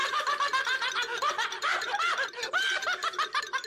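A man laughing: a fast, steady run of short pitched bursts, about five a second.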